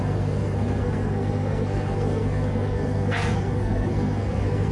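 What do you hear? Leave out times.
Steady low electrical hum of an aquarium's pump or filter.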